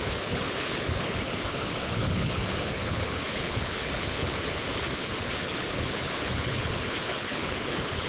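Steady rush of a waterfall, many thin curtains of water pouring over a rock ledge and splashing into a shallow pool, with a slightly heavier splash about two seconds in.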